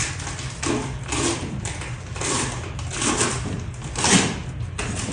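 Cardboard box scraping and rustling on a tile floor as puppies scramble in and around it, in a series of irregular scuffs.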